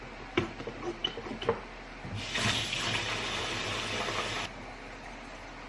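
Kitchen faucet running for about two seconds, then shut off suddenly, with a few light knocks and clicks just before it.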